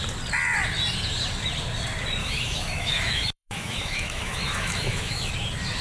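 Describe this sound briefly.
Outdoor birdsong: many birds chirping and calling throughout.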